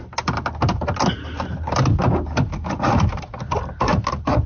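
Plastic dash trim panel being handled and fitted into place: a string of irregular plastic clicks and knocks with light scraping between them.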